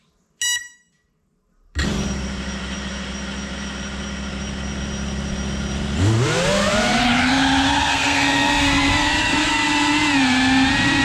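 FPV racing quadcopter's brushless motors and propellers: a short beep, then the motors spin up suddenly to a steady idle hum. About six seconds in, the throttle goes up and the pitch rises quickly into a loud, wavering propeller whine as the drone lifts off and flies.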